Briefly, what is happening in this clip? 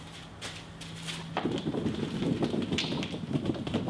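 A dried, stiff deer hide stapled to a wooden frame being handled and lifted: scattered light knocks and clicks.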